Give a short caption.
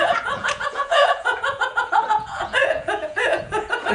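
Several people laughing together in a long run of quick, repeated bursts.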